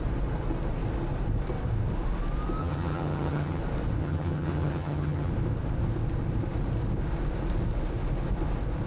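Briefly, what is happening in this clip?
Semi truck driving in the rain, heard from inside the cab: a steady, loud low drone of engine and tyres on wet road, with the hiss of rain and spray.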